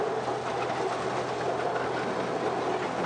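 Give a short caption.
Miniature railway train under way, No. 595 'Charles Henry' hauling the carriage: a steady running noise of the locomotive and the wheels on the track with faint scattered clicks, heard from the carriage right behind the engine.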